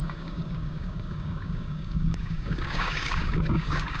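Wind buffeting the microphone in a steady low rumble, with a short splash of shallow water about three seconds in, followed by a couple of low knocks.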